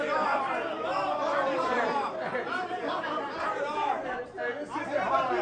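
Many voices talking and shouting over one another in a large room: a rap-battle audience reacting loudly to a line.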